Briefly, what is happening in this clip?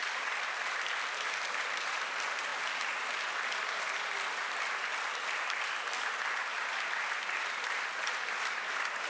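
Large audience applauding, a dense, steady clapping that does not let up.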